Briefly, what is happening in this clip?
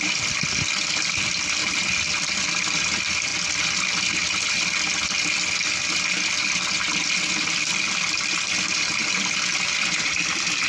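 Water pouring steadily into a fish tank, splashing onto the surface.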